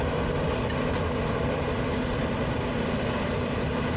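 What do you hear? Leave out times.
John Deere 850K crawler dozer's diesel engine working as it pushes sand, with the clatter of its steel tracks.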